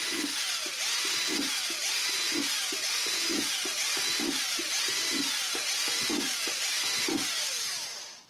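Cordless drill boring a row of drain holes through a plastic container. The motor's pitch sags and recovers over and over, about once every three quarters of a second, as the bit bites into the plastic and breaks through. The drilling cuts off suddenly near the end.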